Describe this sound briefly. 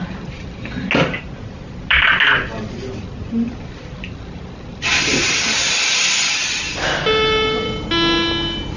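An aerosol hairspray can sprays.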